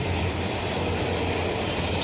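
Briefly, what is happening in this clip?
An Indian Railways passenger train passing at speed close by on the adjacent track: a loud, steady rush of wheels on rails and coaches going by.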